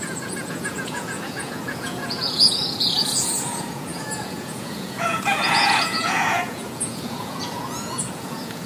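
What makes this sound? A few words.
rooster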